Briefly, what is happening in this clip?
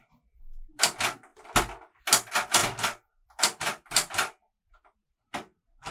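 Keys of a Clover 810S manual Korean typewriter being struck slowly and unevenly, one stroke at a time, in short bursts of a few keystrokes with pauses between.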